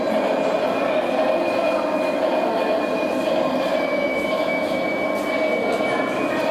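Battery-powered plastic toy locomotive rolling across a stone floor, its motor and gears running steadily with a thin high whine.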